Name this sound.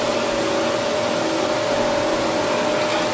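factory machinery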